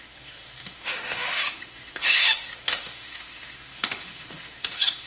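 Chopped scotch bonnet scraped off a plastic chopping board with a knife into a pan of frying tomato purée, which sizzles. Several hissy bursts, the loudest about two seconds in, then a few sharp clicks.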